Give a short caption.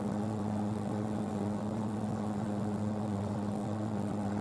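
Steady drone of an airplane's engines heard inside the cabin in flight.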